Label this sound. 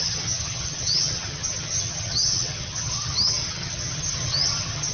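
animal calls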